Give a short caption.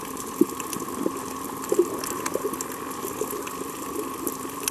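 Underwater coral-reef ambience: scattered sharp clicks and crackles, typical of snapping shrimp, over a steady hum and water noise.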